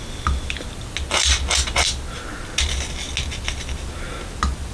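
An ink pen scratching across paper in a few short, quick strokes, the loudest cluster about one and a half seconds in, then a couple of single light scratches.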